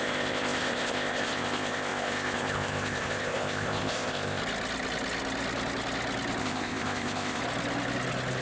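Old crawler bulldozer's engine running steadily under load as it pushes into a wrecked car, its note stepping up slightly about halfway through.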